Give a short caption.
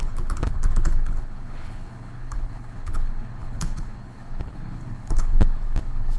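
Typing on a computer keyboard: irregular key clicks as a terminal command is typed, with a faint steady low hum underneath.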